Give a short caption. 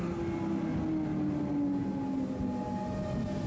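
Electric suburban train pulling out of a station.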